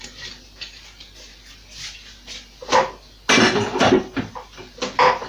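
An olive oil bottle and a plastic mixing bowl being handled: light clicks, then a cluster of louder knocks and clatters a little past halfway and another sharp knock near the end.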